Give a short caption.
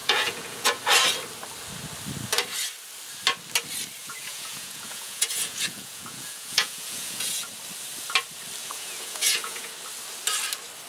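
Cauliflower fried rice sizzling on a hot homemade flat-top griddle, a steady hiss.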